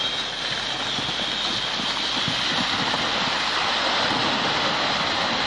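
Rockslide: a boulder and loose earth tumbling down a steep slope into a river, a loud continuous rushing rumble with scattered thuds around the middle.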